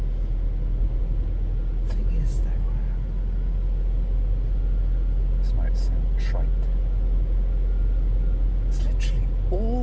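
Inside a moving van's cab: a steady low rumble of engine and road noise, with a few brief clicks.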